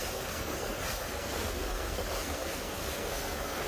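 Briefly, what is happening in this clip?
Wind buffeting the microphone and sea water rushing past a moving boat, with a faint steady hum from the boat.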